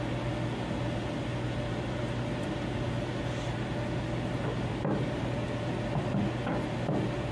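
Handling noise as a rubber O-ring is fitted into a brass hydraulic end cap: about seven light clicks and taps of the metal cap against the tabletop and gloved fingers, starting about halfway through, over a steady low hum.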